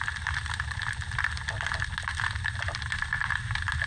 Wonderful aquatic sounds in this bay. You can hear the creaking of the ferry gently moving by the wharf, and occasionally thunder of the trains on the tracks which is just behind the bay. There is a hissing sound, more so in the right hydrophone, which is not coming from the mics (I had them at equal gain and also the hydrophone hiss doesn't sound like this), I'm not sure what it is.
Cronulla NSW, Australia, 24 September 2014, 19:30